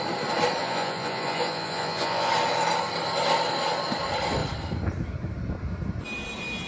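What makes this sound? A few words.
machinery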